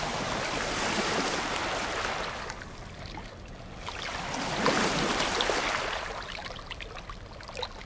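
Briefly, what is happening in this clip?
Ocean waves breaking and washing up the shore.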